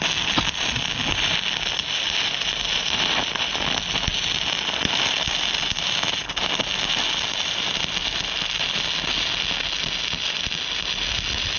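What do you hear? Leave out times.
Stick welding arc burning steadily, a continuous crackle and sizzle as weld is laid into a wide beveled gap to build it up.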